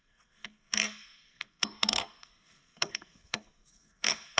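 Sharp clanks and knocks of the Bendix Tu-Flo 500 compressor's metal parts being handled and set down during disassembly, about seven hits at uneven intervals, each with a brief ring.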